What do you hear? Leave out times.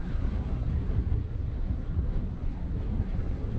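Interior cab noise of a Mercedes Actros truck cruising on a motorway: a steady, low drone of the diesel engine and road noise that holds constant throughout.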